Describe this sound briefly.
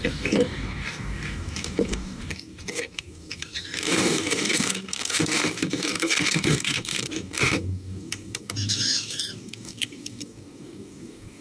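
Scattered taps, clinks and clatter of kitchen handling: eggs cracked into a bowl and a pot and frying pan moved about on a portable gas stove.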